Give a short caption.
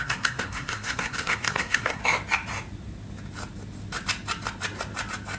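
Pressed powder eyeshadow being scraped and crumbled out of its palette pans with a small clear plastic tool.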